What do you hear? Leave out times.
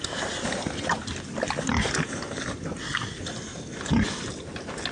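A young pig feeding at a metal feeder: a few short grunts and knocks.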